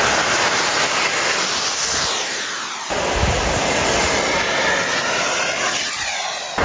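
Radio-controlled J-10 model jet flying past: a loud rushing jet whine that drops in pitch as it goes by. This happens twice, and each pass breaks off sharply.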